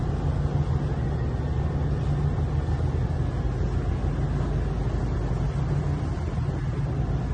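Steady, low engine drone of a boat under way at sea, with a constant rush of water.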